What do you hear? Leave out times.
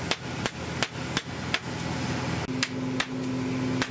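Hand hammer and sledgehammer striking a red-hot steel bar on an anvil in turn, forging it into a knife blade.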